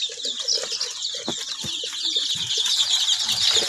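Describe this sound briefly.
A brooder full of 13-day-old local chicks peeping constantly, many short high cheeps overlapping.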